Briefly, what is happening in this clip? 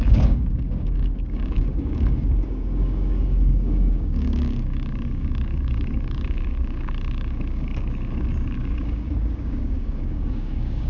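Steady low rumble of a car being driven at town speed, engine and tyre noise.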